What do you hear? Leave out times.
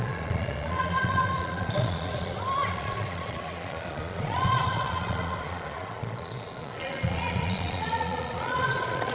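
A basketball bouncing on a hardwood gym floor during play, with players' and onlookers' voices calling out and echoing around the large gym.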